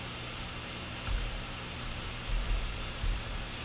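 A few faint, scattered computer keyboard keystrokes over a low steady hum.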